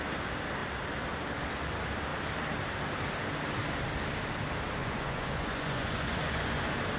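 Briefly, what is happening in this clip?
Steady wash of rough surf breaking on the shore, an even rushing noise with no distinct waves standing out.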